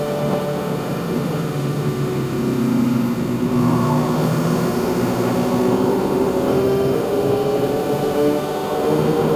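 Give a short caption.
Sport motorcycles riding in a pack: the engines run at a steady cruise with slowly gliding pitch.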